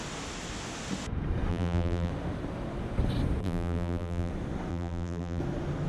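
Steady rushing hiss, like wind on an action camera's microphone, that cuts off abruptly about a second in. It gives way to a lower, uneven rumble of wind and handling noise on the microphone, with a few faint clicks.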